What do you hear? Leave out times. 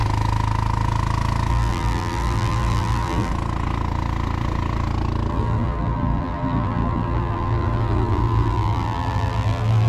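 Quad bike (ATV) engine running steadily as it is ridden, its pitch shifting now and then with speed.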